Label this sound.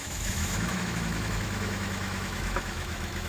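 car engine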